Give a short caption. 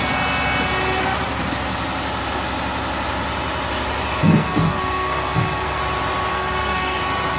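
Truck-mounted crane's engine running steadily, driving the hydraulics during a lift.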